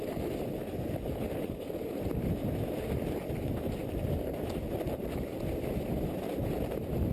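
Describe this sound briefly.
A towed sled sliding fast over packed snow and ice: a loud, steady, low rushing scrape from the sled's bottom on the snow.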